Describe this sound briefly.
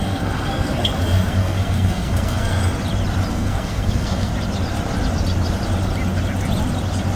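A vehicle engine running steadily at low revs, a constant low hum, with faint footsteps of a crowd walking on the road.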